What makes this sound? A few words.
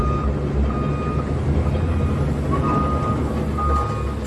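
truck engine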